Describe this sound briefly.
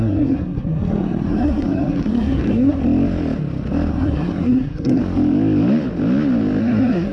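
Dirt bike engine being ridden hard on a trail, its pitch rising and falling again and again with the throttle, with rattling from the bike over rough ground.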